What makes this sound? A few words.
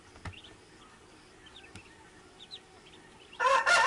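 rooster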